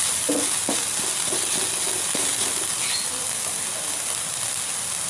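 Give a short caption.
Chopped onion, red bell pepper and green chili sizzling steadily in oil in a grill pan.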